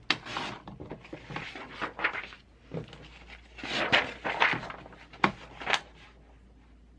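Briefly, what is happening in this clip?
Paper pattern sheets being handled and trimmed on a Fiskars sliding paper trimmer.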